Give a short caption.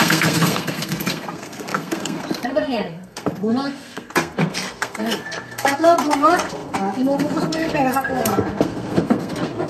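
An automatic mahjong table at work: tiles clatter as they are pushed in, and the table's motor runs while it shuffles and raises new tile walls. Voices murmur in the background.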